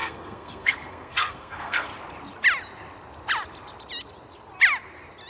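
Red-billed chough calling repeatedly: about nine sharp, high, jackdaw-like calls, each sweeping down in pitch, over steady background noise.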